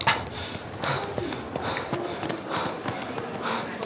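A man panting hard after running, a heavy breath roughly every half second to second, with a sharp knock near the start.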